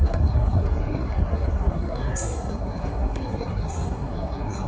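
Birds chirping in short scattered calls from the trees, over a steady low rumble.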